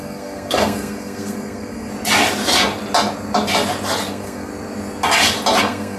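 Spatula scraping and knocking inside a hammered metal kadai and against a plate as the cooked cauliflower-potato curry is served out. The scrapes come in several separate, irregular bursts.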